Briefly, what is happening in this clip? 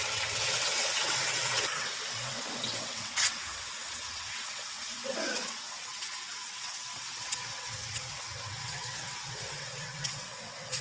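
Steady rush of water running and splashing into a koi pond.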